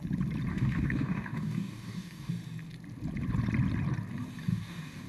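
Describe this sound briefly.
Scuba diver breathing through a regulator underwater.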